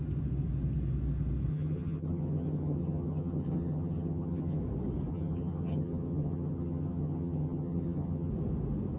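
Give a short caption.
Steady cabin noise inside an Airbus A320-232 in flight: the drone of its two IAE V2500 turbofans and the rush of air past the fuselage.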